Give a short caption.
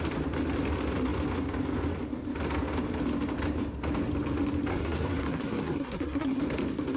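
A steady, loud, low engine hum like an idling motor, holding one droning tone throughout.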